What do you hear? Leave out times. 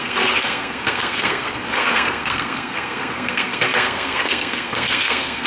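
Paper sticker sheets rustling as they are thumbed through and pulled out of cardboard file boxes: a string of short, irregular, crisp rustles and flicks.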